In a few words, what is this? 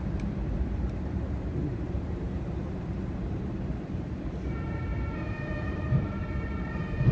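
siren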